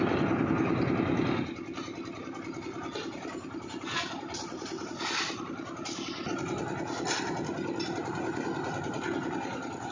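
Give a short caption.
Concrete mixer machine running steadily, its motor holding a constant hum, with a few short scraping noises on top.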